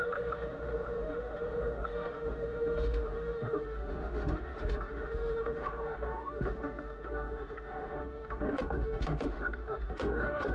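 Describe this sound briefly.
Water rushing and splashing past the hull of a Blaze sailing dinghy driven hard in strong wind, with wind on the microphone and a steady hum.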